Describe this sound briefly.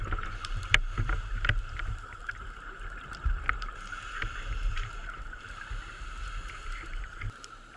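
Underwater sound heard through a diving camera's housing: a muffled low rumble and water sloshing with scattered sharp clicks and knocks, over a steady thin whine.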